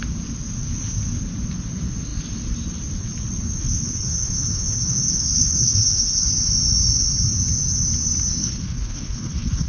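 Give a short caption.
Steady, high-pitched insect chorus that runs without a break, with some voices dropping out or shifting a few times, over a low rumble.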